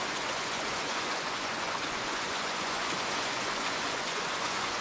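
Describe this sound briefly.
Shallow, fast river rushing over rocks: a steady, even rush of flowing water.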